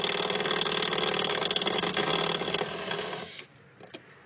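Cordless drill running steadily under load as it drills out a pop rivet holding a car door's window regulator. It stops abruptly about three and a half seconds in, followed by a few light clicks.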